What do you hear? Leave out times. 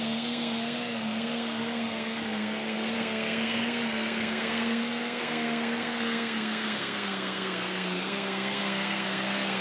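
New Holland 8560 pulling tractor's turbocharged diesel engine running at full power under the load of the sled.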